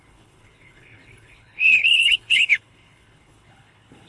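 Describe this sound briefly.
Oriental magpie-robin singing loud bouts of clear whistles and quick sliding, warbling notes, with fainter twittering between the bouts.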